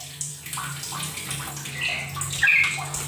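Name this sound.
bulbul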